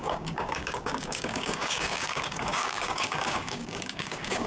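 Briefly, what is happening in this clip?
Clear plastic packaging crinkling and crackling as a nail art gel set's blister tray is handled and slid out of its cardboard box.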